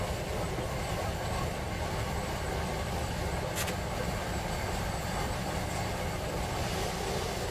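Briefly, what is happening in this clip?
KTR700 diesel railcar running with a steady engine and wheel rumble.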